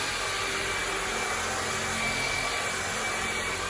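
Electric rotary polisher with a buffing pad running at a steady speed, buffing dried silver wax on a Venetian plaster panel; a steady motor noise with a faint whine.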